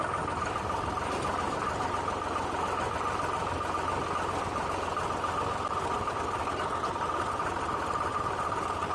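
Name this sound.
tractor engine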